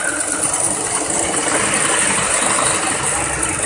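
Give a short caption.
Sewing machine running steadily, stitching through fabric with a rapid, even run of needle strokes.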